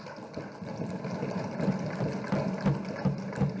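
Many legislators thumping their desks in applause, a dense irregular clatter that builds up over the first second or so and then carries on steadily.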